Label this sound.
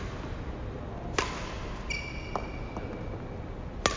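badminton racket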